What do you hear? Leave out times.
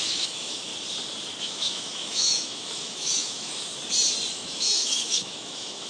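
Straw-coloured fruit bat (Eidolon helvum) colony calling from its roost trees: a dense, high-pitched squeaking chatter with loud irregular bursts, the colony growing agitated late in the day.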